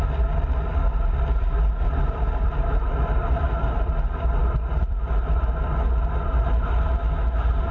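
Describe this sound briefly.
Steady rush of wind over the microphone of a camera mounted on a moving road bike's handlebars, with a heavy low rumble throughout.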